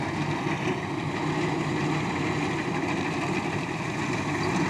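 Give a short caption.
Tractor engine running steadily as the tractor drives a front-mounted reaper through standing wheat, cutting the crop.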